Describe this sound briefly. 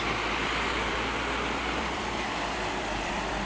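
A heavy diesel fire truck passes close, its engine and tyres rumbling. After a brief drop, a fire truck's two-tone siren sounds, alternating steadily between a high and a low note.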